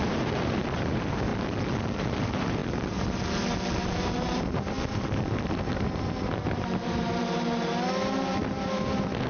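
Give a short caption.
DJI Phantom 2 quadcopter's four electric motors and propellers whining steadily, heard from the camera on board.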